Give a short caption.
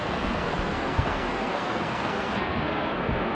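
Heavy rain falling on dense jungle foliage, a steady hiss of downpour.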